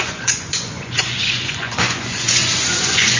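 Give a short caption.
Boiled crawfish being cracked and peeled by hand: a series of sharp cracks and clicks.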